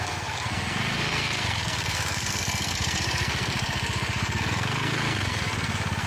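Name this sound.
airliner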